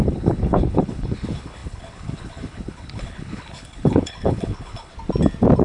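Bells on a grazing flock of sheep clanking irregularly, in clusters, with a quieter stretch in the middle.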